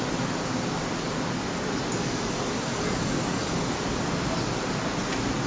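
A steady, even rushing noise with no distinct knocks, chimes or motor tones standing out.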